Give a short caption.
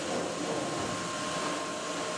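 Northwood 138EDS three-axis CNC stone machining center running, its head travelling along the gantry bridge: a loud, steady machine rush with a constant high whine.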